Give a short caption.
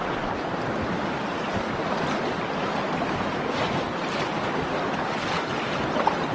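Fast river current rushing steadily around a packraft, with scattered small splashes and drips from the paddle.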